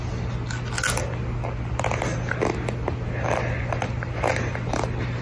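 A crisp chip being bitten and chewed: one sharp crunch about a second in, then a run of faint, uneven crunches as it is chewed.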